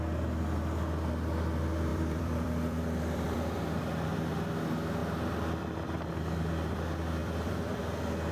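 Light single-engine propeller airplane's engine running loud and steady during the takeoff roll, heard from inside the cabin.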